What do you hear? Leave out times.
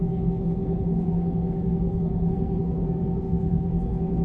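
Inside the cabin of an Airbus A320-214 taxiing: its CFM56-5B engines at idle give a steady drone with a low hum and higher steady tones, over a low rumble from the airframe rolling on the taxiway.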